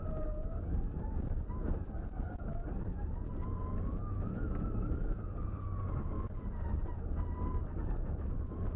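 Rally car engine heard from inside the cabin as the car is driven hard on a gravel stage, its note rising and falling with the revs over a heavy rumble from the car and the loose surface.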